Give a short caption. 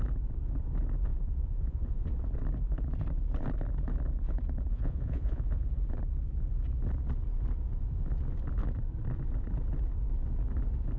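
Steady low rumble of a car driving, heard from inside the cabin: engine and tyre noise on the road.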